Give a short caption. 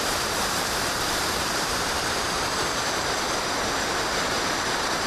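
Steady rush of airflow over the onboard action camera of a Phantom FX61 electric flying wing in flight, with the high whine of its pusher motor and propeller slowly rising and falling.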